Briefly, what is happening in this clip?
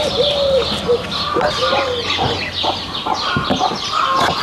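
Hens clucking in runs of short repeated calls, mixed with sharp knocks of a kitchen knife cutting through a raw potato onto a wooden chopping block.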